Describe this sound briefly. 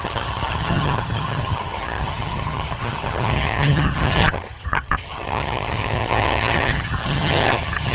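Skis sliding and scraping down a snow slope, a rushing hiss that swells and fades with the turns, mixed with wind on the microphone and a few sharp clacks.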